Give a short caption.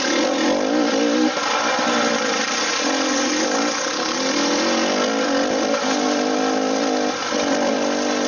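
Dirt bike engine running close up under a rider climbing a rocky trail, its pitch rising and falling constantly as the throttle is worked, over a steady rushing hiss.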